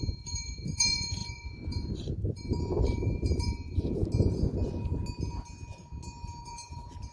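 Bells on a grazing goat herd clanking irregularly, several bells of different pitch ringing together, over a low rumble.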